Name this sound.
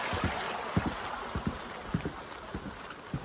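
footsteps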